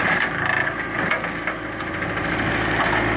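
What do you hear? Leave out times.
Bobcat S300 skid-steer's diesel engine running steadily while its Brushcat rotary brush cutter chews through small pine trees, with wood crunching and splintering.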